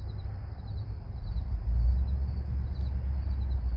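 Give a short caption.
Insects, likely crickets, chirping in a steady, evenly repeating high-pitched rhythm over a continuous low rumble.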